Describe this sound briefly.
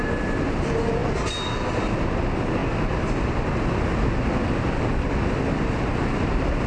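Loud, steady subway station rumble, with a few short high beeps scattered through it.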